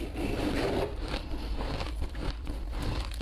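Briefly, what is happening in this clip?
Close-miked crunching of frozen shaved ice.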